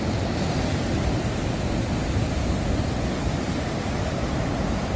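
Ocean surf breaking and washing up a sandy beach: a steady rush of water with a heavy low rumble.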